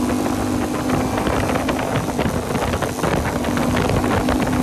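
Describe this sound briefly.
Lifan Lycan LF250 V-twin motorcycle engine running steadily under load, climbing a grade at about 55–65 mph on taller 42/17 gearing, with heavy wind rush on the microphone.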